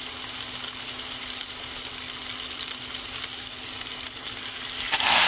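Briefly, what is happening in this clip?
Beef and vegetables sizzling on a round griddle pan over a portable gas stove, a steady frying hiss.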